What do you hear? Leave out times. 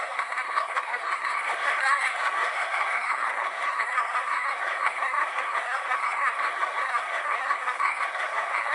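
ALCO C-628 diesel engine sound from a LokSound Select decoder, played through a Scale Sound Systems high bass speaker in an HO-scale model locomotive.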